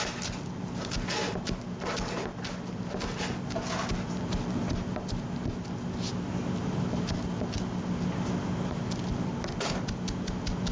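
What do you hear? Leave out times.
Kitchen handling sounds: rustling, crinkling and short clicks and taps.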